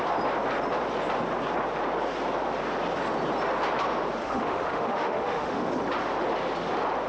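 Sawmill lumber unscrambler and chain conveyors running: a steady industrial clatter of sawn boards knocking against each other and the steel bins and chains, with frequent irregular knocks.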